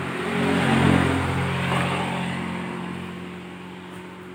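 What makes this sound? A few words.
motor vehicle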